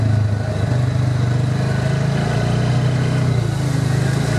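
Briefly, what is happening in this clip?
Polaris Ranger side-by-side's engine running under changing throttle, its pitch rising and falling several times as it drives.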